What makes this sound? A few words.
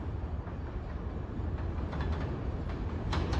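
subway train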